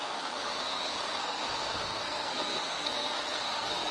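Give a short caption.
Table saw running with a steady high whine while it slices the back off a wooden strip of cut plugs, freeing them.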